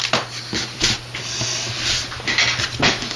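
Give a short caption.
Scattered light clicks and knocks of small RC parts and hand tools being handled and set down on a workbench.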